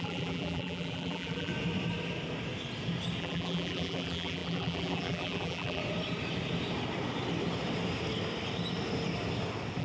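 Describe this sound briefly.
Taiwan Railway EMU900 electric multiple unit pulling out of the station.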